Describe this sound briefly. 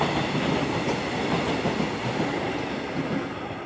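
A train passing close by.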